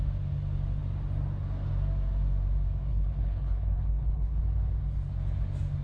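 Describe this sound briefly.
Cab interior of a MAN TGX 18.470 truck driving slowly, its 12.4-litre straight-six diesel running with a steady low drone, with a few brief hisses along the way.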